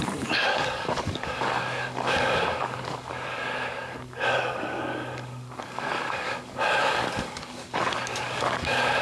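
A person breathing hard close to the microphone, a noisy breath every second or two, while walking over loose rock and gravel with small scuffs and clicks of footsteps.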